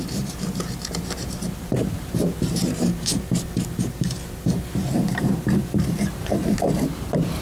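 Marker pen writing on a whiteboard: a run of short, faint rubbing and squeaking strokes, one after another.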